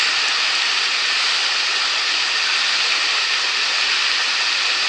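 Steady rush of a shallow, rocky river riffle running over stones.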